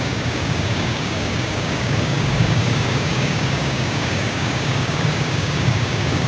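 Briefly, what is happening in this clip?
Heavy rainstorm: rain pouring down hard in a steady, dense hiss, with the wind blowing through.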